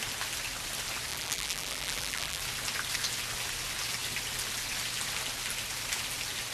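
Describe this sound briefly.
Steady rain falling, with many single drops ticking sharply close by, over a faint steady low hum.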